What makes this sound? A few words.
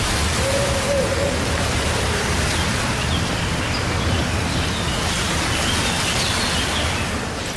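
water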